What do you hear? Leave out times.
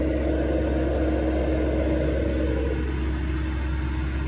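Seppi RC 50 remote-controlled mulcher's 50 hp diesel engine running.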